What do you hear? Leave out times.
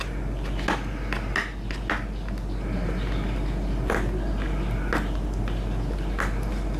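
Hands unboxing a setting spray.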